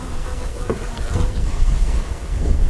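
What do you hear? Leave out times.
A flying insect buzzing close by, its wavering drone coming and going several times as it passes.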